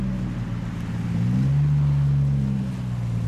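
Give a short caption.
Alfa Romeo GT 1600 Junior's twin-cam four-cylinder engine running at low revs.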